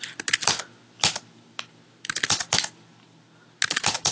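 Computer keyboard keystrokes in short, quick clusters of a few taps each, with brief pauses between: short answers being typed one after another.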